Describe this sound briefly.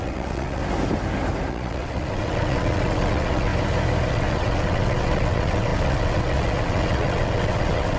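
A large vehicle engine running steadily with a low hum.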